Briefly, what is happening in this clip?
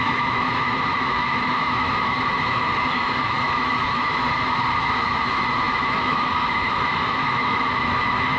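Vertical wind tunnel running at flying speed: a loud, steady rush of air with several steady whining tones from its fans.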